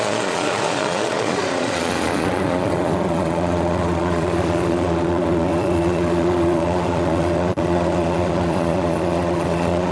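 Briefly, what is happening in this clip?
Pro Stock Mini pulling truck (Chevy S-10) running flat out on open hood-stack exhausts while it drags the pulling sled, a loud steady engine note throughout.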